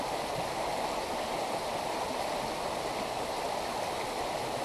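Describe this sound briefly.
Small mountain stream flowing steadily over a rocky bed, a constant even rush of water.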